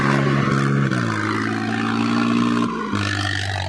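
Swaraj 735 tractor's three-cylinder diesel engine running steadily. Its pitch steps down about a second in, and there is a brief break near three seconds.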